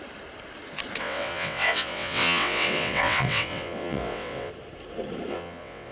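A few sharp clicks and knocks of hands handling an AR.Drone and plugging in its battery connector. The two loudest come close together a little after three seconds in, over a low steady background noise.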